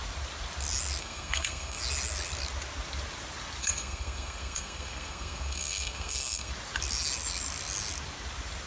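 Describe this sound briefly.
Fishing reel being wound in short bursts of soft whirring while a hooked carp is played on a bent rod, with a few sharp single clicks between them, over a low steady rumble.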